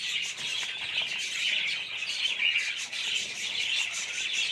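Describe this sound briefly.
A cage of young quail chicks peeping and chirping without pause, many calls overlapping, with a few louder single chirps now and then.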